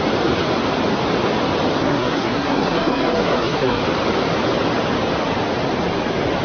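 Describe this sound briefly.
Steady rushing of a river's flowing water, an even wash of sound with no separate events.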